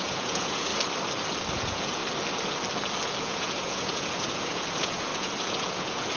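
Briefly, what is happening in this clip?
Heavy rain falling steadily, an even hiss with no break.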